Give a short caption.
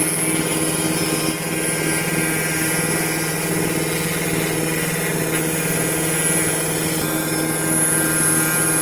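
Table-mounted router running steadily while cutting speaker-grille slots in a walnut board, a steady motor hum with cutting noise.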